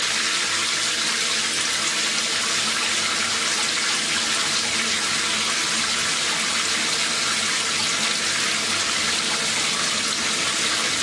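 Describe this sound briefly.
Water spraying steadily from a handheld shower head in a hissing rush.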